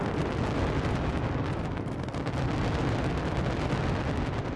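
A fireworks barrage: many aerial shells and effects bursting in quick succession, a dense stream of bangs and crackles over a continuous low rumble.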